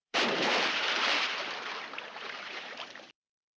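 A rush of noise with no pitch starts suddenly, fades steadily over about three seconds, then cuts off abruptly into silence.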